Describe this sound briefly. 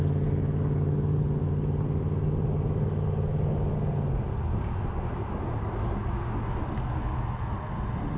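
Wind and road noise on a cycling GoPro's microphone.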